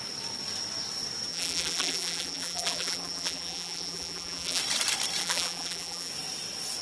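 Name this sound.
rustling leaves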